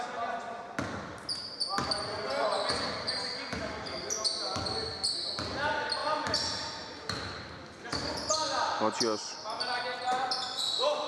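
A basketball bouncing repeatedly on a hardwood court, with sneakers squeaking and players calling out, echoing in a large, mostly empty hall.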